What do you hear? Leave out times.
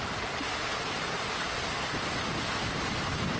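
Steady rushing noise of wind on the microphone mixed with splashing water.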